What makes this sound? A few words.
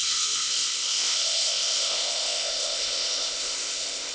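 water tap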